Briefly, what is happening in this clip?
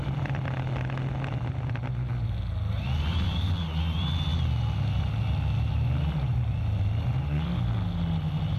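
Brushless motors and propellers of a 450-size quadcopter, heard from a camera on its frame, humming and whining with the pitch rising and falling over and over as the motors speed up and slow down to hold position against strong wind gusts. Wind rushes across the microphone throughout.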